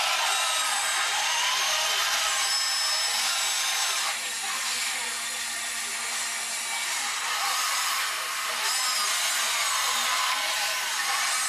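Small electric motors and gearboxes of radio-controlled scale models whining: the cable backhoe swinging its boom and working its cables, and a dump truck driving, several whines at once with their pitch rising and falling.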